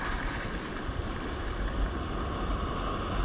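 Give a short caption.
Seawater sloshing and lapping around the wader.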